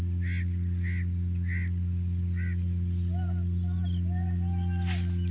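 A bird calling six times in an even series, about one call every half second, over a constant low mechanical hum. Later come a few softer, lower tones and a single sharp click near the end.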